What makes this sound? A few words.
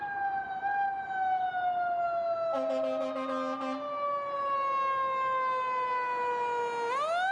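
fire truck siren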